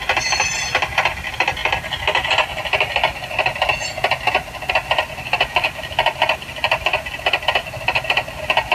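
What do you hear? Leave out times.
Clickety-clack of wheels over rail joints, played by a SoundTraxx Tsunami sound decoder in an HO scale Walthers Pennsylvania Railroad 4-4-2 Pullman sleeping car.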